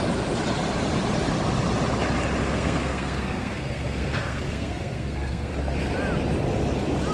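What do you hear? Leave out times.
Small waves breaking and washing up on a sandy beach, a steady rushing surf that swells and eases, with wind rumbling on the microphone.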